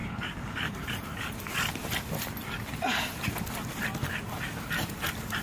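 French bulldog panting in quick, evenly repeated breaths, with one short downward-sliding sound about three seconds in.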